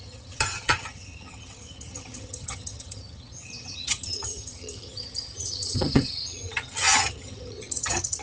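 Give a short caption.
Scattered clicks, taps and light knocks of small metal and plastic camping-stove parts being handled and fitted together, including a screwdriver driving a screw into a plastic vent grille. Short bird chirps sound now and then in the background.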